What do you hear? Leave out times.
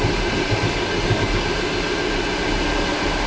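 Cabin noise inside a car of an ET2M electric multiple unit running at speed: a steady rumble of wheels on the rails with a constant hum.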